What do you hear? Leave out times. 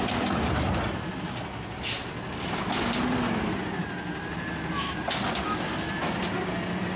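Natural-gas-powered automated side-loader garbage truck running, its hydraulics whining up and down in pitch as it creeps forward, with repeated short air-brake hisses and clunks.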